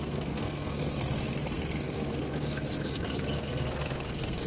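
Main battle tank driving on a dirt track: a steady, loud engine drone with the rumble and clatter of its tracks. A few bird chirps come through briefly in the middle.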